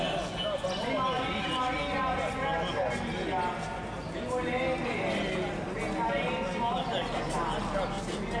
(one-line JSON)
{"title": "Misraħ ir-Repubblika, Żejtun, Malta - square ambience during procession", "date": "2017-04-07 18:35:00", "description": "Misraħ ir-Repubblika, Zejtun, old men sitting on benches in front of Zejtun Band Club talking, ambience of square during a procession\n(SD702, DPA4060)", "latitude": "35.85", "longitude": "14.53", "altitude": "62", "timezone": "Europe/Malta"}